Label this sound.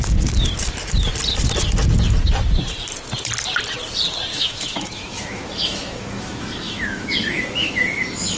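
ducks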